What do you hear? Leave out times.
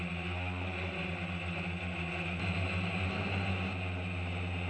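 Quadcopter drone's motors and propellers buzzing steadily, heard from the camera it carries. The pitch wavers as it manoeuvres and dips briefly.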